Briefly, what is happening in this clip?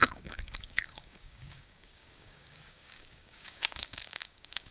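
A person taking crunchy bites of a snack and chewing close to the microphone, in clusters of crisp crackles with brief quieter pauses between them.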